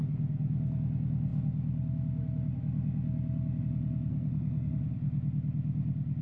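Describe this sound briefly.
Subaru Impreza WRX STi's turbocharged flat-four idling, heard at the exhaust tip as a steady, fast-pulsing low rumble.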